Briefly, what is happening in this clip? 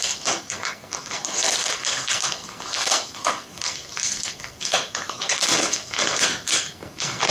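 Paper mailing envelopes and their contents' plastic wrapping being handled and opened by hand: irregular rustling and crinkling made of many short crackles.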